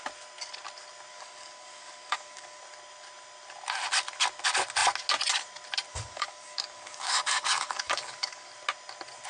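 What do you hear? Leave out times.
Pine blocks and a plywood board being handled, slid and scraped against each other and the tabletop, in short irregular bursts of scraping with small knocks and clicks.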